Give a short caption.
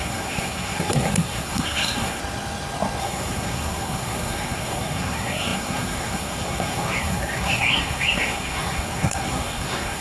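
Birds chirping in short, scattered calls over a faint steady hum, with a few sharp clicks.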